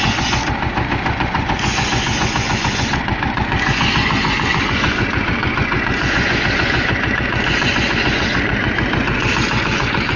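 Fishing boat's engine running steadily at trolling speed, with a fast, even beat.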